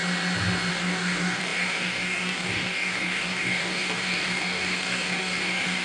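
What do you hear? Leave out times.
TwoTrees TTC H40 CNC machine running a slow laser engraving job: its stepper motors and laser module make a steady hum with a high whine.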